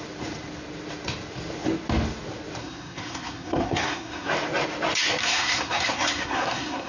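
Hands rubbing and scraping sticky semolina dough off the fingers into a mixing basin, a dry rasping run of rubs near the end. Two dull thumps come about one and a half and three and a half seconds in.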